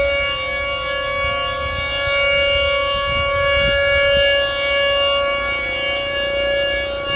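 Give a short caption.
Outdoor tornado warning siren, a Hor siro-drone, sounding a steady tone at one pitch.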